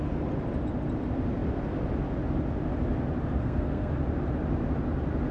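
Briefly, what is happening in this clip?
Steady road and engine noise heard inside a moving car: a low rumble with a faint steady hum.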